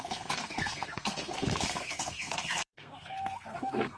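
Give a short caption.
A flock of chickens clucking, over many quick clicks of beaks pecking and feet scratching at feed on a dirt floor.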